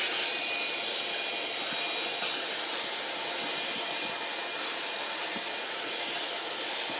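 Shop vacuum running steadily, its hose sucking sand out of a cargo box, with a few light clicks of grit or the nozzle knocking.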